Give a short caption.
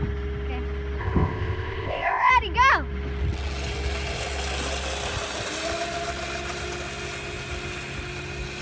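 Wind rushing over a phone microphone outdoors.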